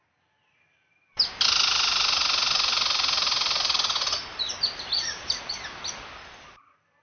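Indian giant squirrel calling: starting about a second in, a loud, rapid rattling trill for about three seconds, then a string of sharp, downward-sliding chirps, cutting off suddenly.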